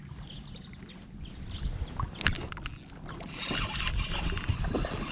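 Choppy lake water slapping against a kayak hull, with wind on the microphone. There is a sharp knock a little before the midpoint. From about two-thirds of the way in, a spinning reel whirs as line is cranked in on a hooked bass.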